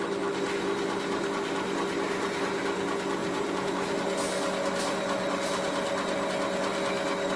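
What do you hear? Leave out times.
Rotary cutting machine for A4 paper running steadily.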